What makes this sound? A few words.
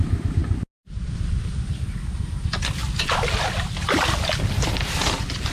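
grass rustling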